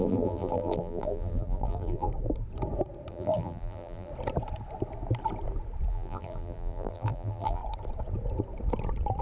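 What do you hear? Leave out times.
Muffled underwater sound picked up by a GoPro held under the water: a continuous low rumble and sloshing of moving water, with scattered small clicks and knocks.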